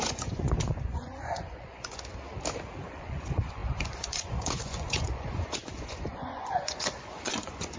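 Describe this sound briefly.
Dry dead branches and twigs being snapped by hand: an irregular run of sharp cracks and snaps over a low rustle of brush.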